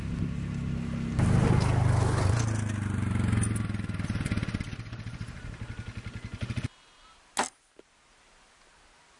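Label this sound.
bow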